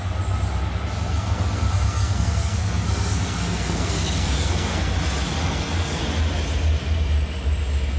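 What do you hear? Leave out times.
A brief horn note.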